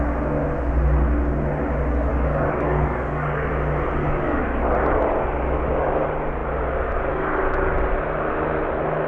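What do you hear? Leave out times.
Avro Lancaster's four Rolls-Royce Merlin V12 engines droning steadily as the propeller-driven bomber flies past low overhead.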